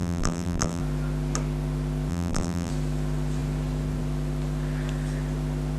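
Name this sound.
writing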